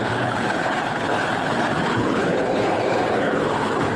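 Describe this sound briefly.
Yulong TR-A80130 drum wood chipper running steadily under load, its drum and chain-plate feed conveyor carrying logs and branches in to be chipped. The noise swells a few times as the wood reaches the drum.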